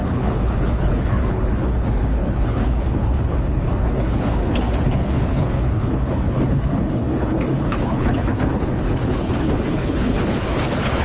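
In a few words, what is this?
log flume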